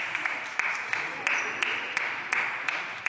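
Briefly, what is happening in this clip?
Table tennis balls clicking off bats and the table in rallies.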